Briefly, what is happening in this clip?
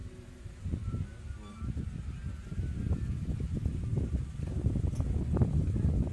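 Wind buffeting a phone's microphone.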